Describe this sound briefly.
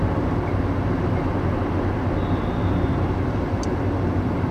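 Steady low drone of a patrol ship's machinery running alongside the quay during mooring, an even hum with a constant low pitch and no change in level.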